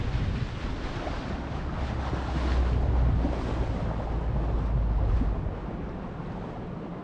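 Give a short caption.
Wind buffeting the microphone over the rush and slap of sea water around a small motorboat under way.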